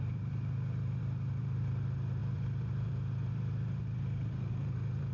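Motorcycle engine and exhaust running steadily at a cruise, through a modified muffler with its baffles knocked out and two outlets instead of one.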